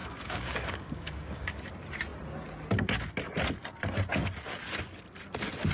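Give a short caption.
Paper bread bags rustling and tongs clicking as they dig through bagged loaves and rubbish, in an irregular run of scrapes and small knocks.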